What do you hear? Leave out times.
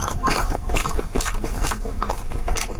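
Close-miked eating sounds of sticky steamed glutinous-rice cake with dates and beans: a rapid run of wet mouth clicks and smacks. A spoon scrapes the inside of the cup.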